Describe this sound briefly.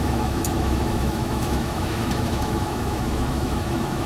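Steady hum and hiss of a charcoal table grill's overhead exhaust hood running, with faint background chatter.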